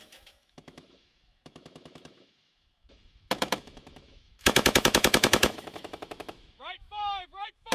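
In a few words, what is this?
machine gun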